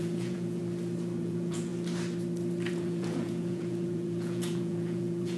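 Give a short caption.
A steady low hum in a small room.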